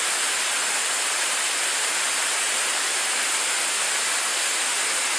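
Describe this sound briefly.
75-ton-class kerosene–liquid-oxygen rocket engine firing steadily during a long-duration static test: a loud, unbroken rushing noise, strongest in the high end with little deep rumble.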